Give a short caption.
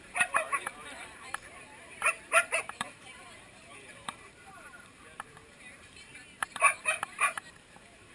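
Dog barks in short runs of several quick, sharp barks.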